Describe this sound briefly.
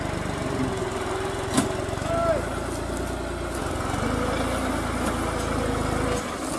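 Diesel farm tractor engine running under load as it hauls a loaded sugarcane trailer up a muddy track, its note rising and falling and growing steadily louder as it draws near. A few short knocks stand out now and then.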